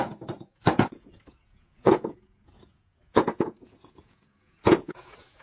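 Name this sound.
insect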